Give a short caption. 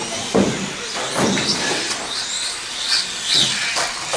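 Off-road radio-controlled cars racing: high motor whines rise and fall as they speed up and slow down, with several sharp knocks.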